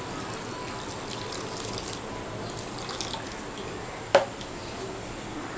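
Water pouring in a thin stream into a glass bowl of dry gram-flour batter mix. A single sharp click sounds a little over four seconds in.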